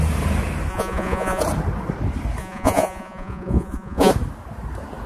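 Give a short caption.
Skateboard rolling on a concrete sidewalk: a low rumble with about five sharp, irregularly spaced clacks as the wheels cross the slab joints.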